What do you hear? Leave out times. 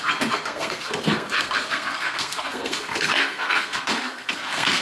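Two English bull terriers play-wrestling.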